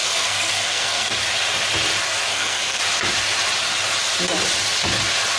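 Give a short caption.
Food sizzling steadily as it fries in a pan.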